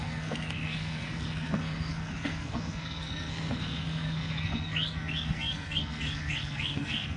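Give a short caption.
Small birds chirping in quick runs of short, falling notes, over a low steady rumble.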